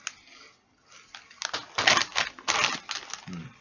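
Crisp plastic snack bag crinkling as it is handled: a few faint clicks at first, then about a second and a half of loud, rapid crackling from roughly one and a half seconds in.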